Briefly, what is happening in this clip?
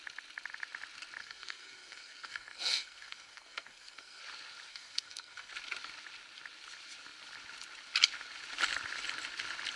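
Electric mountain bike riding fast over a dirt forest trail: tyres rolling and crunching on the ground, with the bike rattling and a few sharp knocks over bumps.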